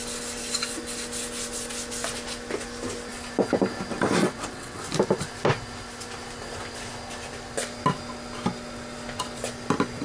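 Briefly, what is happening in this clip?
A cloth rubbing oil finish into pine boards, a soft scrubbing over a faint steady hum.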